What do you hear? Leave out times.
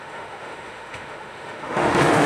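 Steady rain hiss.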